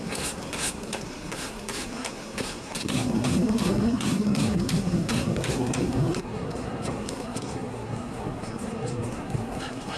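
Spice shaker shaken over raw pork chops: a fast run of dry rattling ticks, with a louder low rushing noise in the middle for about three seconds.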